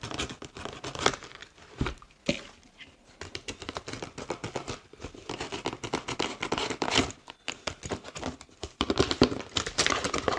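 A product box being unpacked by hand: packaging rustling and crinkling, with scraping and a few sharper knocks about one and two seconds in.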